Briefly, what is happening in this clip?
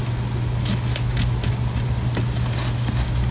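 Toy poodle puppy chewing on a nylon backpack strap: faint, irregular little clicks and rustles over a steady low hum.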